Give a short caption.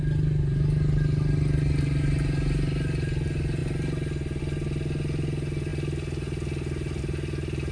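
Motor vehicle engine running steadily at crawling speed, a low drone that eases for a moment part way through.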